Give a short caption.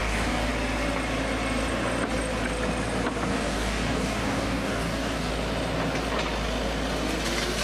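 Rolmex flail mulching head on an excavator, its rotor shredding brush and grass, over the machine's steady drone, whose tones waver in pitch as it works.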